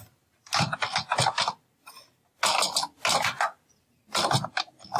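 Computer keyboard typing in short bursts of rapid keystrokes with brief pauses between them.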